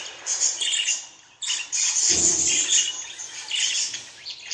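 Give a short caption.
Pet budgerigars chattering: a nearly unbroken stream of rapid, high chirps and squawks.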